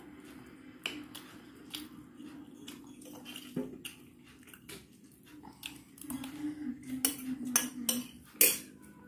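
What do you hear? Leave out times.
Spoons clinking and scraping against bowls as someone eats, a scattering of separate clicks.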